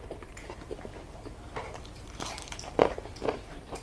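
A person chewing a mouthful of rice and fish, with many small mouth clicks and crunches. A sharp tap stands out about three seconds in.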